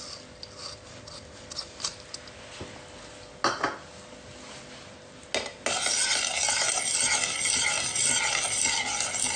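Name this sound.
spoon stirring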